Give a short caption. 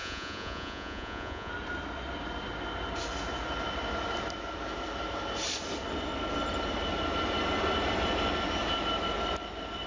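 A Freightliner Class 66 diesel locomotive running past with a freight train, rumbling steadily.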